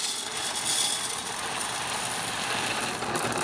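Whole coffee beans pouring from a bag into a canister: a continuous rush of beans hitting the canister and each other.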